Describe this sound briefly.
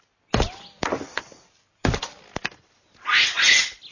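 A heavy stone hammer knocking against a palm nut on a stone anvil, as bearded capuchin monkeys crack nuts: a few sharp, irregularly spaced strikes.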